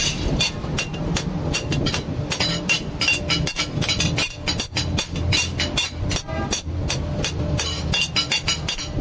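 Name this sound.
hammer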